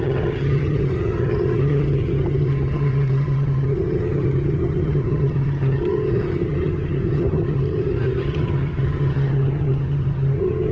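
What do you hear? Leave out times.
Honda 70 dirt bike's small four-stroke single-cylinder engine running as it is ridden, its pitch rising and falling with the throttle.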